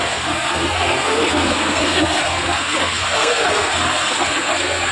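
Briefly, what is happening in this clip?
Rain-swollen, muddy river in flood rushing past the bank: a steady, even roar of fast-moving water.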